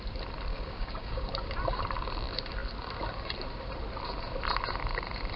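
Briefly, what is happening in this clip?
Spinner dolphins heard underwater: scattered clicks and short buzzing click trains over the steady hiss of the sea.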